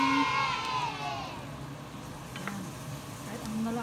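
Minced meat and vegetables sizzling in a frying pan as they are stirred with a spatula, with a couple of light spatula clicks against the pan about halfway through. A voice sounds over the first second or so.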